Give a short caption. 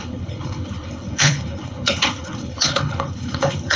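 Metal spoon stirring chicken pieces in a glass bowl of Sprite marinade, clinking sharply and irregularly against the glass about a dozen times.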